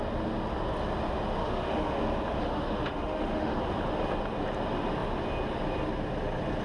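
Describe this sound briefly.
A car ferry's diesel engines running with a steady, unbroken low drone, heard from the vehicle deck.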